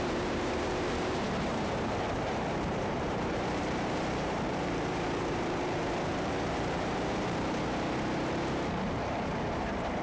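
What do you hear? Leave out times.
Racing go-kart engine at speed.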